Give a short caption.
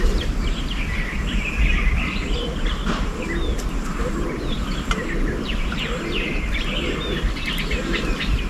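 Birds at a garden feeding table: many short chirps and calls from several small birds.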